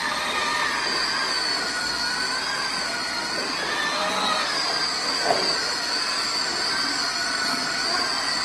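Battery-powered ride-on toy train running along its plastic track, a steady wavering whine from its electric motor and wheels, with one sharp click a little past halfway.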